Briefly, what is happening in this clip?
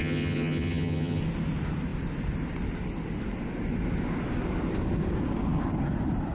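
Road traffic.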